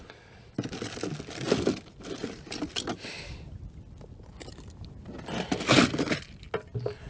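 Rummaging in a boat's deck storage compartment: a hand-held fish scale with a metal chain lifted out and plastic tackle trays and bottles knocked about, in irregular clicks, rattles and rustles, with a louder clatter about five and a half seconds in.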